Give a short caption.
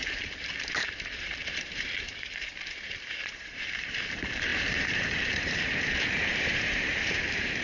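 Mountain bike rolling along a dirt trail: tyres on the ground and the chain and frame rattling over bumps, getting louder and softer as the pace changes.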